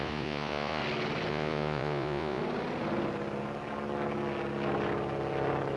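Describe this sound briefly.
Propeller airplane's piston engine droning steadily in flight, its pitch slowly shifting.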